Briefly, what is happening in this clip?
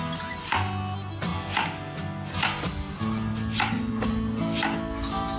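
Cleaver slicing through a carrot and striking a thick wooden chopping block.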